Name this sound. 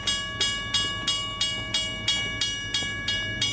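crossing bell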